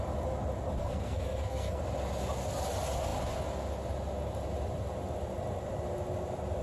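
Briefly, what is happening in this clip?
Steady road noise inside a moving vehicle on a wet road in the rain.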